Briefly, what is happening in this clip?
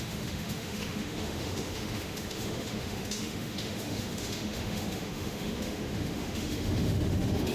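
Rain falling steadily, with single drops heard, under a thunderstorm.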